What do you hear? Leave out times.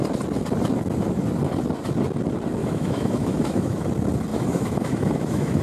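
Passenger coaches of a train running at speed: a steady rumble of wheels on the track with scattered clicks over the rail joints, mixed with the wind heard through an open carriage window.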